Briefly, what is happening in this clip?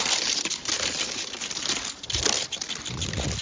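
Cross-country skis crunching and swishing over wet, granular thawing snow, a continuous crackly hiss that swells and fades with each stride. A few low thumps break in now and then.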